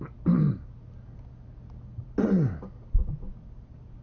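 A man clearing his throat twice, about two seconds apart, each a short loud rasp that falls in pitch, with a brief low thump just after the second.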